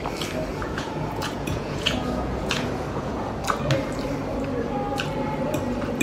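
A fork twirling spaghetti in a ceramic plate, its tines giving scattered light clicks and scrapes against the plate, mixed with quiet chewing.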